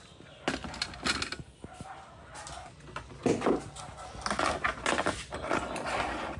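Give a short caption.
Metal graphics-card parts (heatsink, shroud pieces and backplate) being handled and set down on a plastic tabletop: scattered clinks, clatters and knocks, a few of them loud.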